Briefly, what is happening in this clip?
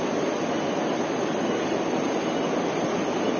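Small waterfall pouring into a rock pool: a steady, unbroken rush of falling water. Cicadas drone steadily at a high pitch above it.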